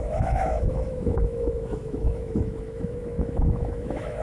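Howling note of a 'serigala' (wolf-howl) exhaust on a Hino microbus: a steady high tone that climbs in pitch briefly about half a second in and again near the end as the bus pulls. Wind buffets the microphone.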